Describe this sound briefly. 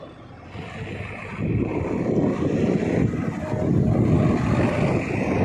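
JCB 3DX backhoe loader's diesel engine running as the machine drives along a road, its tyres rolling on the tarmac.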